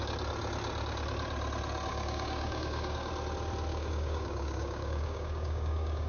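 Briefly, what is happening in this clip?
A Belarus 510 tractor's diesel engine running steadily as it pulls a potato planter through the field.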